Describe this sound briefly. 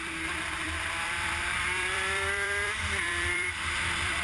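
Honda CR80 two-stroke single-cylinder engine in a Yamaha YSR50 minibike at race pace, revving hard on the straights and dropping in pitch when the throttle is rolled off for corners, several times over.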